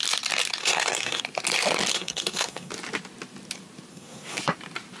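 A Pokémon card booster pack's foil wrapper crinkling and tearing as it is ripped open, densest in the first two and a half seconds. After that come quieter scattered rustles and taps as the cards inside are handled.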